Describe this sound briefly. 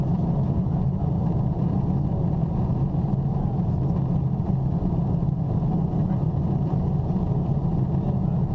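Steady, loud drone of a Boeing 777-300ER in flight, heard inside the cabin: airflow and engine noise, deep and muffled, without change.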